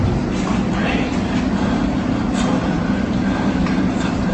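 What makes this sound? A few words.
breathing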